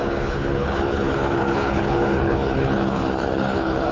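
A motor vehicle's engine running at a steady speed: an even, low hum.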